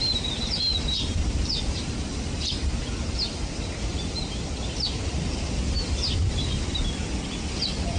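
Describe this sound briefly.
A flock of scaly-breasted munias calling together, with many short, high chirps overlapping in a busy chatter. Under them is a steady low background rumble.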